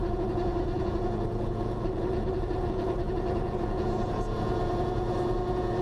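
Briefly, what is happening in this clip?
Rally car engine heard from inside the cabin.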